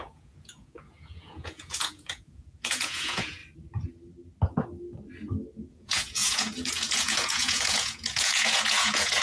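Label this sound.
foil wrapper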